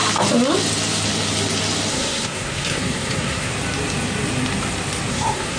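Chopped onions sizzling in oil in a nonstick frying pan, a steady even hiss of onions browning. A few strokes of a wooden spatula stirring them are heard in the first moment, then only the sizzle.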